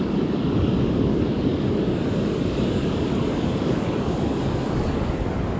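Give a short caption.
Ocean surf washing up the beach in a steady rush, with wind buffeting the microphone.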